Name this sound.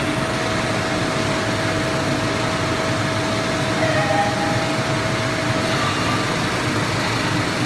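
machinery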